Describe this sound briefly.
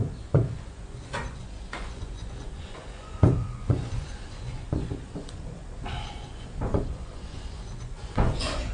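Replacement drum spider (cruceta) of a top-loading washing machine being worked by hand onto the drum's side, giving a string of irregular knocks and clunks as the part is turned to line up with the drum's notches and pushed to seat.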